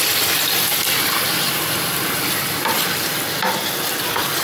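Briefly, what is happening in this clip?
Marinated chicken and ginger-garlic paste sizzling in hot oil and browned onions in a large metal pot while being stirred with a wooden spoon.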